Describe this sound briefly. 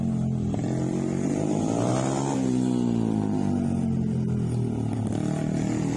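Mini GP motorcycle engine revving up and easing off over and over.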